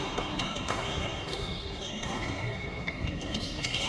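Badminton rally: rackets striking the shuttlecock in sharp cracks, the loudest right at the start and another about a second later, with players' shoes squeaking on the court floor.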